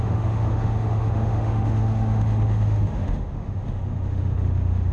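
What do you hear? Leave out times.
Tecnam P2002 JF's Rotax 912 four-cylinder engine idling on the ground, propeller turning slowly.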